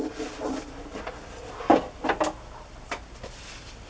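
Art supplies and sheets of watercolour paper being handled on a table: one sharp click at the start, then a few scattered soft knocks and taps.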